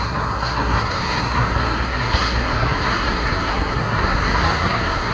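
Motorboat under way: a steady low engine rumble with wind noise on the microphone.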